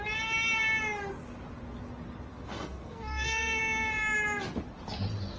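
A domestic cat, an orange tabby, meowing twice: two long, drawn-out meows a couple of seconds apart, each rising slightly and then falling off.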